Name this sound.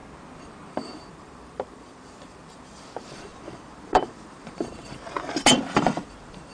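hand crank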